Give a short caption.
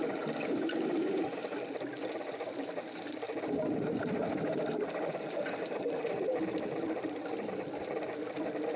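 Scuba diver breathing underwater through a regulator.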